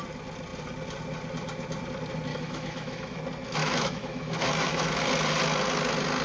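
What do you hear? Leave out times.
A few light knocks.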